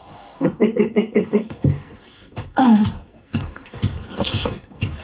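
Soft voices: a quick string of short syllables like quiet laughter or babble, then a single vocal sound that falls in pitch, and a few softer murmurs.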